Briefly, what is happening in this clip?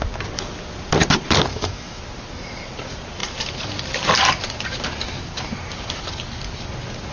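Hands working among parts and wiring in a car's engine bay.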